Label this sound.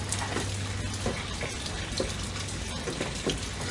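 water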